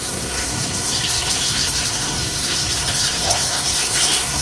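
Chopped spring onions sizzling in hot oil in a large aluminium pot: a steady hiss with scattered crackles.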